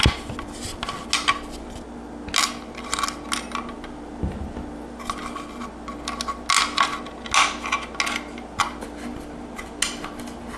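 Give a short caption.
Irregular sharp clicks and light scrapes.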